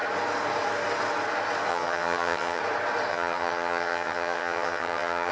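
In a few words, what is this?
lathe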